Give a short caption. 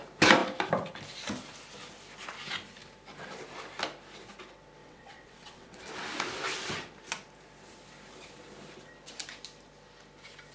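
Cardboard box and packaging being opened and handled: scattered rustling, scraping and knocks.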